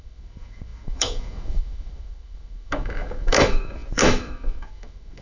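Plastic clicks and knocks from a stock Intel Socket 478 Pentium 4 cooler being fitted and pressed down onto its retention frame on the motherboard. There is one click near a second in, then two sharp clicks less than a second apart later on.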